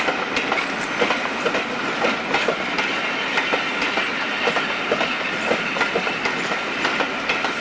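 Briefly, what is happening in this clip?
Passenger coaches rolling slowly over railway points and crossings, their wheels clicking and clattering irregularly over the rail joints beneath a steady rumble.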